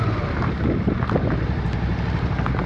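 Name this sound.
car engine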